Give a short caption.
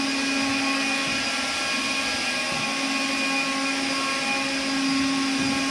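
Electric grooming machine run over a horse's coat.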